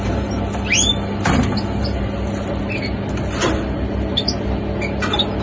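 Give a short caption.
Cage finches chirping: scattered short, high chirps, some gliding up or down in pitch.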